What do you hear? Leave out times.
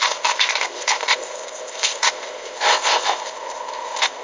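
Handling noise from unpacking a boxed benchtop belt and disc sander and fitting its parts.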